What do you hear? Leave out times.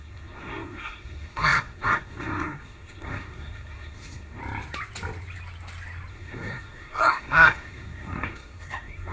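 Domestic geese honking in a flock.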